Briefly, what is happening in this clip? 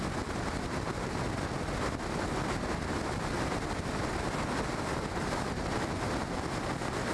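A steady rush of wind buffeting the microphone of a camera mounted on the front of a Porsche 911 driving at road speed, with the car's road and engine noise underneath.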